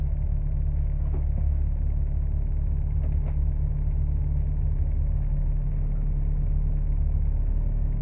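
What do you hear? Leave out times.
Bus engine heard from inside the passenger cabin: a steady low drone while the bus moves.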